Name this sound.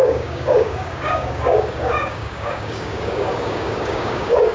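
dog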